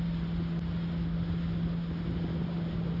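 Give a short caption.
Motorboat engine running steadily at speed while towing an inflatable ride, with a low, even hum under the rush of water spray and wind buffeting the microphone.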